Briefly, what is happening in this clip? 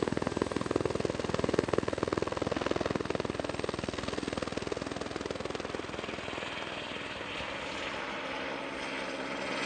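Helicopter rotor chopping, a dense rapid beat.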